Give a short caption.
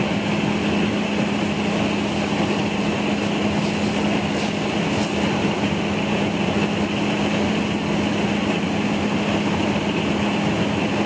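Fire engine running steadily at a constant speed to drive its pump, giving an even engine hum, with the continuous rush of a hose stream spraying water onto burning boats.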